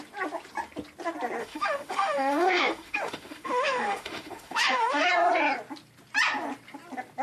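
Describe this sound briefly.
A litter of young puppies whining and yelping: many short, high, wavering cries that overlap, with brief gaps between them.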